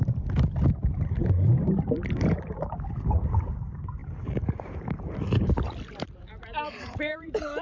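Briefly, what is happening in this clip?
Muffled underwater sound picked up by a camera held below the surface while snorkelling: a dense low rumbling churn of moving water, broken by scattered clicks and knocks.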